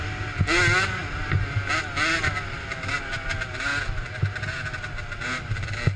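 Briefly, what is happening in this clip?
Engine of a 65cc youth dirt bike, heard from a camera mounted on the bike, repeatedly revving up and dropping back as it is ridden hard over rough trail.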